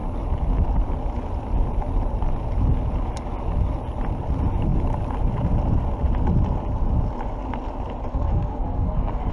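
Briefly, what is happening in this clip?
Wind rumbling on the microphone, mixed with the low rumble of mountain bike tyres rolling over a packed dirt track.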